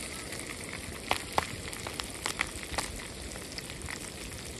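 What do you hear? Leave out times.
Popcorn kernels popping in hot oil in a foil pan, the oil laced with juice from crushed wild grapes.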